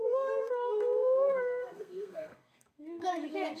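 A child's voice held in a long, wavering note for about two seconds, a drawn-out wail or sung moan, followed by a shorter run of voice near the end.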